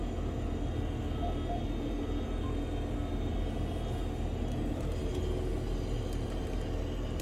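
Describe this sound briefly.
Cab noise of a John Deere R4023 self-propelled sprayer on the move: a steady, loud low rumble of the engine and driveline.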